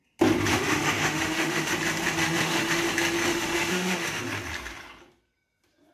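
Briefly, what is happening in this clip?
Electric jar blender running, blending a banana, nut and milk milkshake.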